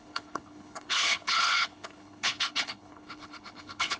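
Camera being handled and set in place close to the microphone: scattered clicks, two short loud rasps about a second in, then a quick run of light clicks near the end.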